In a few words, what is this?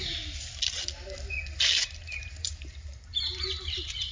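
bird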